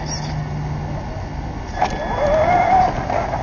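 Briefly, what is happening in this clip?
Electric RC car motor whining as it drives off, its pitch wavering up and down with the throttle.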